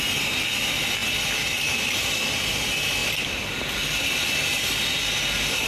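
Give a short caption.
Steady mechanical drone with a hiss, and a couple of short metallic clicks as a pressure-gauge fitting is unscrewed by hand from an excavator's hydraulic control valve.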